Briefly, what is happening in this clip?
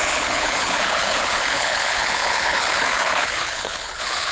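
BeiHong 6-inch 21-volt cordless mini chainsaw running under load, its chain cutting steadily through a log about 3 3/4 inches thick.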